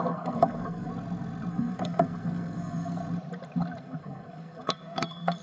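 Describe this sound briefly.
Scuba exhaust bubbles heard underwater.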